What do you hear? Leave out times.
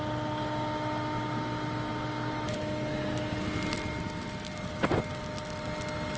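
Steady whirring hum of the blower feeding air through a pipe into a pit forge.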